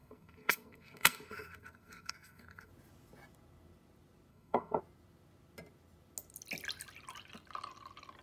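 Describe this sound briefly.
Sharp clicks and taps of a drink can and glass tumblers handled on a table.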